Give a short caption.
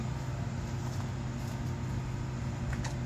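A motor vehicle's engine running at a steady speed, an even low hum.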